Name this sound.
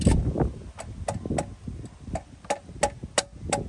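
ratchet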